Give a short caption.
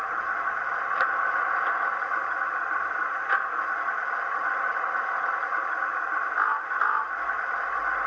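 Recorded diesel engine idling sound of a Class 108 DMU, played by a Howes DCC sound chip through an OO-gauge model's small speaker. A steady, tinny hum.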